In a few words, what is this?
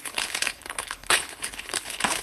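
plastic bag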